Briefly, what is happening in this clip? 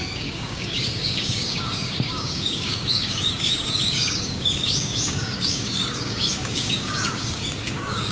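Many small birds chirping and twittering, short high chirps overlapping one another throughout, over a steady low background murmur.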